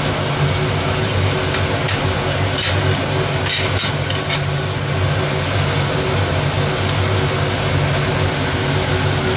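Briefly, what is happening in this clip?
Pork spareribs sizzling and bubbling in marinade sauce in a nonstick frying pan, over a steady low hum. A wooden spatula stirs them, knocking against the pan a few times.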